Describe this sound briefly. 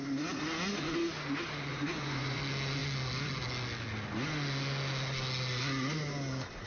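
Honda motocross bike engine running under throttle on a dirt track, its pitch climbing and dropping with throttle and gear changes.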